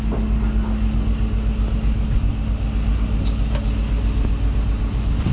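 Boat travel lift's engine running steadily, a constant low rumble with a steady hum.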